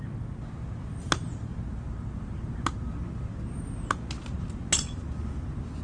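Sharp metallic clicks and clinks from side cutters and copper wire working against steel rebar: four distinct strokes spread over a few seconds, the loudest near the end, with a few lighter ticks between.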